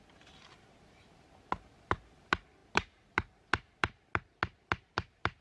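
A run of about a dozen sharp knocks, like a hand tool striking something hard, starting a little under two seconds in and quickening from about two and a half to nearly four a second.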